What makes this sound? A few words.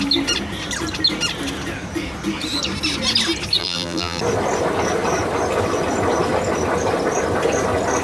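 finch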